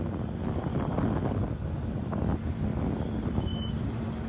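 Wind buffeting the microphone and steady road and engine noise from a moving vehicle.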